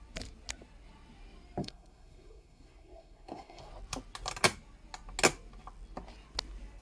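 Irregular light clicks and clacks from a vintage sewing machine's mechanism being worked by hand, about ten in all, the two loudest a little past the middle.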